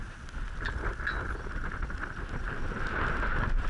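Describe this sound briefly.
Handling noise from a GoPro in its housing hanging from a pitbull's neck.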